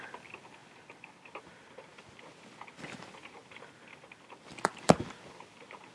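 A cat batting at a dangling watch: soft scratchy pawing and small scattered taps, with two sharp clicks a little past the middle, the loudest sounds.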